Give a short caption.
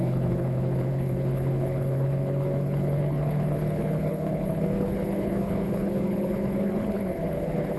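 Citroën Saxo's four-cylinder engine, with a Pipercross air filter and a four-branch exhaust manifold, running hard at high revs, heard from inside the cabin.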